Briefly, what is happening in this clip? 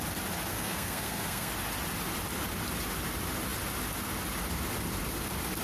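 Steady rain falling, an even hiss of drops.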